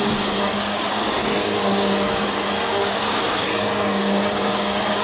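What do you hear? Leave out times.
Upright vacuum cleaner running on carpet with no debris being picked up: a steady motor drone with a thin high whine on top.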